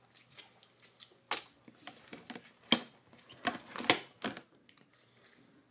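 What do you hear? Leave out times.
Eating sounds from cooked lobster legs.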